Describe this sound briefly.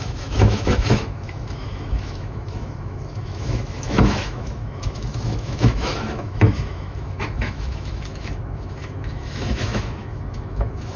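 Kitchen knife cutting raw chicken thigh into pieces on a plastic cutting board. The blade knocks on the board at irregular intervals, between soft rubbing as the meat is pressed and moved by hand.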